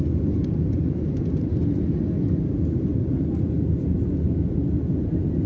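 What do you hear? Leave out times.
Steady, loud, deep cabin roar of a jet airliner in flight, the engines and rushing air heard from a window seat.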